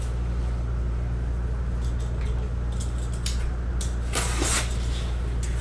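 Cardboard case of trading-card boxes being opened by hand: faint scraping and handling noises, then a short, loud scrape or rip of cardboard about four seconds in.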